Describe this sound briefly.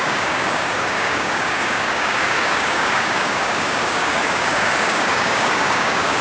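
Wind blowing across a field of tall grass.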